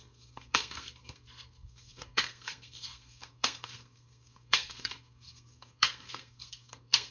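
A deck of tarot cards being shuffled by hand, with about six sharp snaps a little over a second apart.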